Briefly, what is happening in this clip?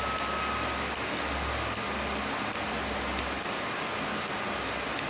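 Small, sharp mechanical clicks from a Cartier Pasha automatic watch as its crown is turned to quick-set the date.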